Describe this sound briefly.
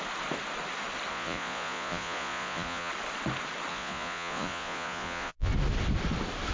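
Shallow river running over rocks: a steady rushing of water.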